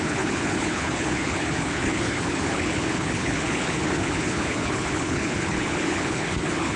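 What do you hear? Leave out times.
River waterfall in high winter flow: whitewater rushing through a rocky gorge in a loud, steady, unbroken rush.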